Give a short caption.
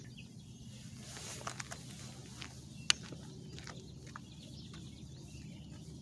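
Outdoor ambience.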